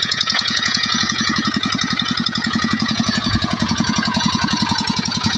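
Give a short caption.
Single-cylinder diesel engine of a two-wheel hand tractor running steadily with a rapid even chug as it pulls through rice-paddy mud.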